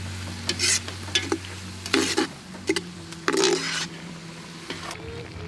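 A cooking utensil stirring and scraping through goat stew in a pot, about six strokes, over a faint sizzle.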